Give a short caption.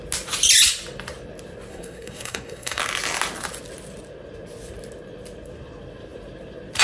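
Knife piercing and tearing the plastic cling film on a supermarket tray of chicken.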